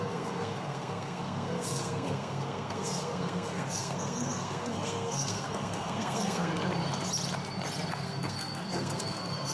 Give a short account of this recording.
Homo Si Teć 2010, international half marathon and other ppls race discipline